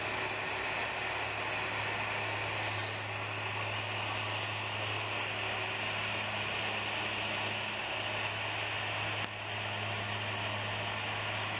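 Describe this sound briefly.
Larue snowblower's diesel engine running steadily under load as its blower throws snow through the chute into a dump truck.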